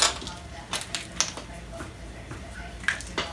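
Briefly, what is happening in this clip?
Scattered light clicks and taps, irregularly spaced, as pens and markers are picked up, set down and knocked against each other on the desk.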